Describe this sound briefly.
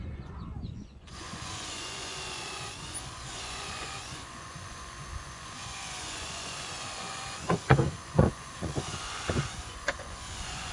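Cordless drill driving a screw into a wooden post.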